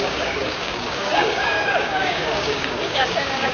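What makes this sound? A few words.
bell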